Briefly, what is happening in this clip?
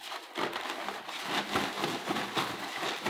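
A stiff, frozen denim sack packed with solid dry ice crinkling and crunching as it is handled and taken off the CO2 tank valve.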